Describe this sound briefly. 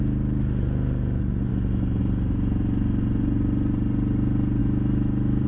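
Harley-Davidson Milwaukee-Eight 114 V-twin on a 2021 Road King Special pulling away from a stop and accelerating through the gears.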